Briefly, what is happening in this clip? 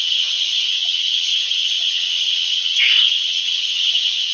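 Water from a bathroom tap running into the sink as a steady hiss.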